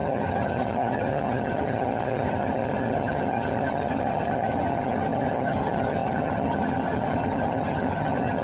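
Komatsu hydraulic excavator's diesel engine running steadily, heard from inside the operator's cab.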